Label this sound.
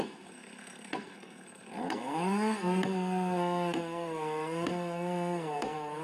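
hammer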